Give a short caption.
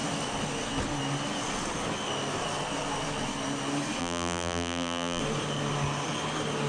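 Dyson DC15 The Ball upright bagless vacuum cleaner running steadily on carpet: a high whine over rushing air, with a low hum that fades and comes back several times as it is pushed about.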